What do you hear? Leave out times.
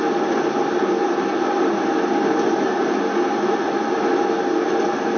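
Haas SL30 big-bore CNC turning center running its program: a steady mechanical hum with several steady whining tones, holding level throughout.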